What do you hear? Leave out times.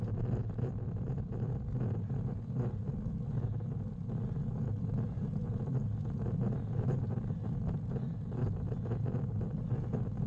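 Steady low road and wind noise picked up by a camera mounted on a bicycle riding a paved road, with no breaks or separate events.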